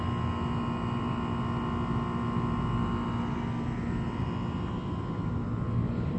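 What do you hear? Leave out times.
A steady low mechanical hum with a few faint steady tones over it.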